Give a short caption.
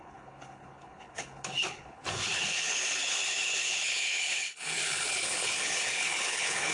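A metal-cutting chop saw running and cutting through 12 mm square steel bar.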